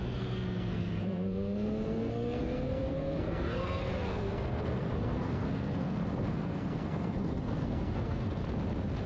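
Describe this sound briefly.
Triumph Street Triple RS 765's three-cylinder engine heard onboard at track pace, its pitch falling off and climbing again with the throttle through corners, over steady wind and road noise on the microphone.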